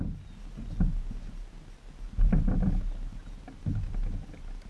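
Thuds and knocks of a person moving and kneeling on a homemade catamaran's wooden deck, over a low rumble. There are three heavier clusters, about a second and a half apart.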